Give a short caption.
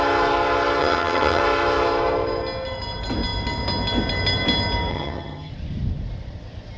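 Diesel freight locomotive air horns.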